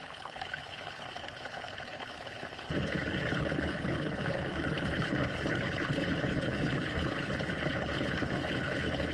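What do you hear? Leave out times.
Water rushing into a top-loading washing machine's tub as the fill cycle starts, heard from inside the closed tub: it starts suddenly.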